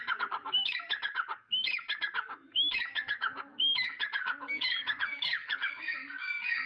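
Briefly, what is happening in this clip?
Grey francolins calling.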